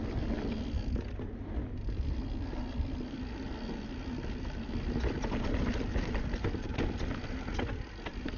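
2019 Santa Cruz Blur mountain bike riding down a dirt singletrack: a steady low rumble of the tyres on the trail, with many small clicks and rattles from the bike over the bumps and roots.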